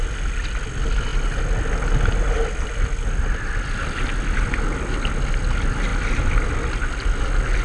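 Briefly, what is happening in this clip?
Paddling a packraft: kayak paddle blades dipping and splashing, and water moving against the inflatable hull, over a steady low rumble.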